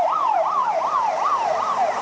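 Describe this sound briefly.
Fire engine sirens on an emergency run.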